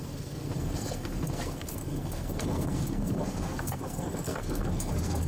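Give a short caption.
Car driving, heard from inside the cabin.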